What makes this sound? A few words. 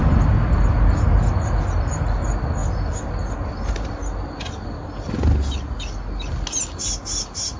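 bird chicks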